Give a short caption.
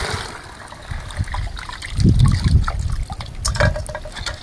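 Water trickling, with low thuds and a few sharp clicks.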